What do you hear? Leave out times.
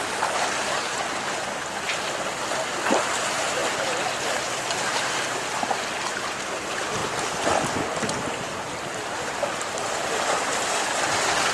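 Wind and choppy water rushing past a moving boat, with a faint engine hum at times.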